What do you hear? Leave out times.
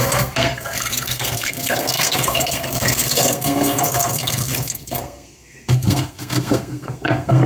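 Tap water running into a stainless steel sink while oranges are rubbed clean under the stream.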